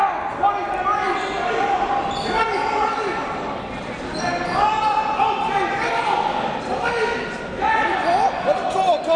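Basketball gym sounds during a dead ball: players and coaches calling out, with short squeaks of sneakers on the hardwood court, all echoing in a large hall.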